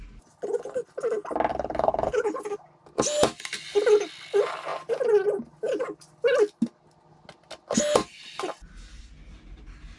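Wooden cabinet pieces being handled and fitted: a run of short squeaks and creaks from wood rubbing on wood, with a few sharp knocks.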